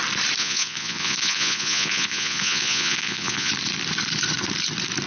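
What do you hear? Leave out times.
Crinkling and rustling of packaging being handled, with scattered sharp crackles.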